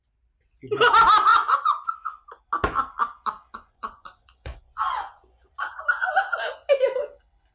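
A woman laughing loudly and at length in a high voice, starting about half a second in with a long peal and then breaking into quick short bursts of laughter.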